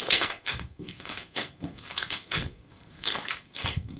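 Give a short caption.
Clear slime full of beads and sequins being squeezed and kneaded by hand.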